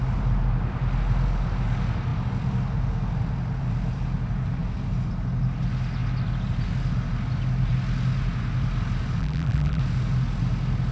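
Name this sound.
tractor engine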